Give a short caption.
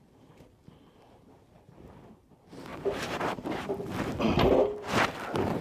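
Scattered knocks, thunks and rustling of hands working on plastic sink drain pipes and fittings in a cabinet.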